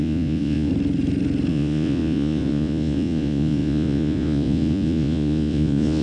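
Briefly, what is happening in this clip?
Yamaha Warrior 350 quad's single-cylinder four-stroke engine running at a steady, even speed while the quad is ridden along a dirt track.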